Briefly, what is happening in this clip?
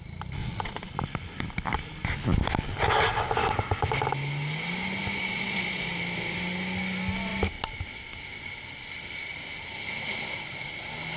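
Engines of off-road 4x4s working through deep mud, the engine note rising and falling, with scattered knocks.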